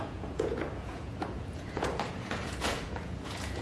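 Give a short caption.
Hard plastic parts of a Vileda steam mop knocking and clicking as they are handled and fitted together: a series of short, irregular knocks.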